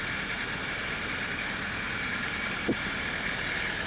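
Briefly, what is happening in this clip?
Steady motor vehicle engine and road noise.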